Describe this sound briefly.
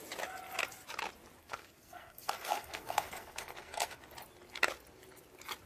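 Siberian husky eating dry kibble from a steel bowl.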